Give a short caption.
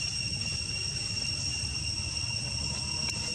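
Steady, high-pitched insect chorus droning without a break, two even tones over a low background hum.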